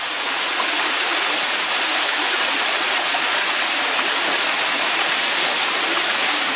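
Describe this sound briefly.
Small waterfall splashing down a rock face into a pool, a steady rush of falling water.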